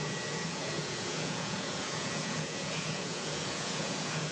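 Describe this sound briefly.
Steady whooshing hum of a ventilation fan.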